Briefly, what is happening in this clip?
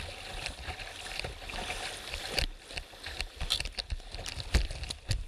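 Rushing, churning whitewater of class II rapids heard from a kayak at water level. Frequent splashes and sharp thumps of water strike the boat and camera throughout.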